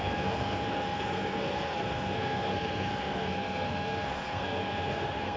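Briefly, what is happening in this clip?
Steady background hiss and hum with one constant high whine, unchanging throughout; no other event.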